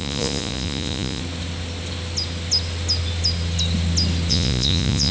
Antonienstraße, Bitterfeld-Wolfen, Deutschland - chemical nature
A recording of a seemingly intact natural habitat dwelling over chemical waste in the polluted grounds of Bitterfeld. If you go down to the ground, you get the smell of strange evaporations.
Binaural mix from an ambisonic recording with a Sennheiser Ambeo